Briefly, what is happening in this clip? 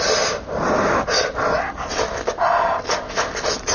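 Close-miked wet chewing, lip-smacking and slurping of a person eating braised sheep and goat head meat. Irregular, quick clicks and squelches run throughout.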